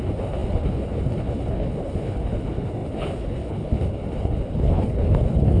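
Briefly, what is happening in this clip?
Wind rushing over a GoPro camera's microphone on a paraglider in flight.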